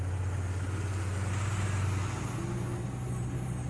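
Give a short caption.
Vehicle engine running steadily, heard from inside the cabin.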